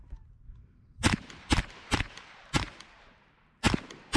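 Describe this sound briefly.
Ruger 10/22 Takedown semi-automatic .22 rifle firing strings of quick shots, each a sharp crack with an echo trailing off across the range. The shots come in runs of several.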